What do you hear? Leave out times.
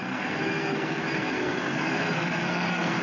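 Gradall 534D-9 telehandler's engine running, its revs rising and falling as it carries and places a load.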